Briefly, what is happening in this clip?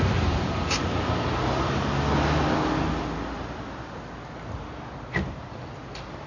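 A car driving in close by, its engine and tyre noise loud.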